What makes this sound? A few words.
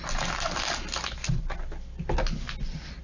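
card pack wrapper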